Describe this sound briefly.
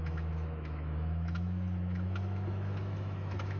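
Wheel loader's diesel engine running steadily, heard from inside the cab, with scattered sharp clicks and rattles as the machine moves.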